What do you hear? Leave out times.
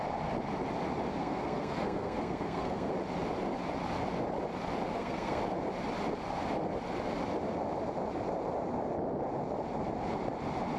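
Loud, steady wind rush on the microphone of a GoPro riding on a moving Honda CBR600RR sport bike, mixed with the motorcycle's running noise.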